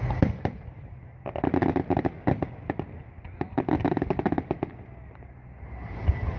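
Aerial fireworks display: shell bursts and bangs with two dense runs of rapid crackling pops, and one louder bang near the end.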